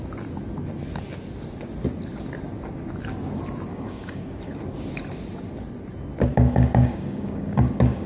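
Nachos being handled and eaten from a plastic tub, over a steady background noise. Near the end come a quick run of about five dull knocks, then two more a second later.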